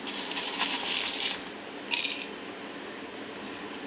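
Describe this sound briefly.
Whole spices (cardamom pods, cinnamon pieces, cloves, star anise) dropped into a stainless-steel mixer-grinder jar.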